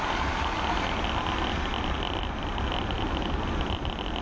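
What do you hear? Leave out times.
1997 Ford Thunderbird LX with a 4.6 V8 driving at a steady speed, heard from inside the cabin: a steady drone of road, tyre and engine noise over a strong low rumble.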